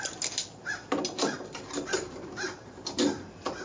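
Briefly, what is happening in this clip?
Clinks, taps and knocks of a steel bandsaw blade, clamps and metal tools being handled and set on a wooden workbench.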